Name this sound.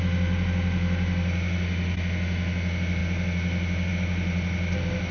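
skid steer engine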